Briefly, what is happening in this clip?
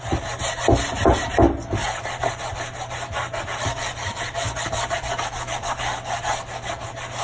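A cloth rubbing paste wax back and forth into a painted wooden board, a steady scratchy scrubbing.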